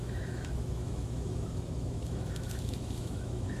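Steady sizzling and burner noise from a propane Blackstone flat-top griddle with food cooking on it, under a constant low hum, with a few faint clicks.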